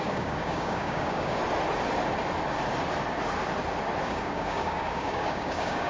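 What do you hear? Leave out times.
Mahanagri Express passenger train running on the line, with a steady rumble of wheels on track and repeated clickety-clack over rail joints.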